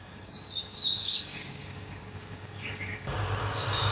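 Birds calling in a garden: a few short whistled calls that slide downward in pitch, twice in the first second and a half and once more near the end. About three seconds in, a steady hiss with a low hum comes in.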